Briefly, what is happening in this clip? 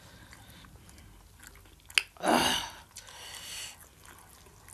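People chewing and eating rice and mutton curry with their hands, with many small wet clicks and smacks throughout.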